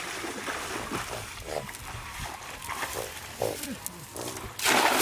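A hand-thrown cast net swung out over a pond, with a few short low vocal sounds during the wind-up, then a loud rushing splash near the end as the net lands on the water.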